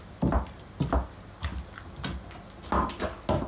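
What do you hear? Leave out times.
Wooden meat pounder mashing cooked meat, chickpeas and potato in a stainless steel pot to make gusht-kubideh.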